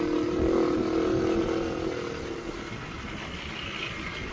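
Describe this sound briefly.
Doodle Bug mini bike's Predator 212cc single-cylinder four-stroke engine running under way.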